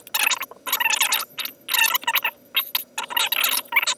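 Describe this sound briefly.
Felt-tip marker scribbling on paper: quick runs of short, scratchy strokes with brief pauses between them, as the marker shades in areas of a drawing.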